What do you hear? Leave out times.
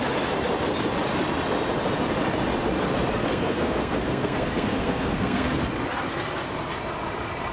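Freight train cars rolling past: a steady rumble and clatter of steel wheels on the rails.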